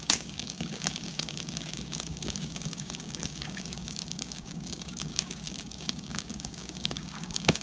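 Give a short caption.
Freshly lit campfire of stacked logs, its kindling and dry twigs crackling with irregular sharp pops as the fire catches.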